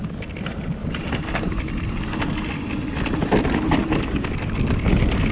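Mountain bike riding fast down a dirt trail: tyres rolling over the ground with frequent rattles and clicks from the bike, under rumbling wind noise on the action camera's microphone.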